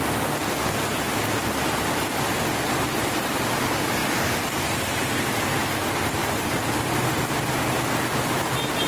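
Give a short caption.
Heavy tropical rain pouring onto a paved street, a steady, even hiss of water, with motor traffic driving through the wet road underneath it.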